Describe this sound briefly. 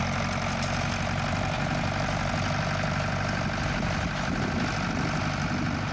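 Fendt tractor running steadily as it pulls a PTO-driven rotary hay rake through cut hay.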